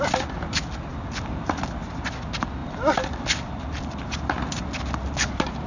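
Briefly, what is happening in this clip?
Tennis ball being hit back and forth with rackets.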